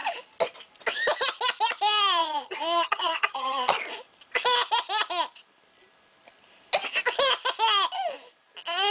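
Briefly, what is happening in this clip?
A 10-month-old baby's giggling laughter in repeated fits, each run of laughs set off by short, sharp coughs from a person nearby.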